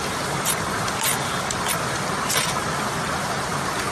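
A steel blade scraped sharply down a magnesium/flint fire-starter rod several times, each stroke a short, bright rasp as sparks fly, over a steady background hiss.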